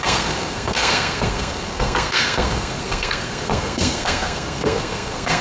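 Footsteps climbing bare wooden stair treads: a series of short, sharp knocks at an uneven pace, the loudest about half a second in.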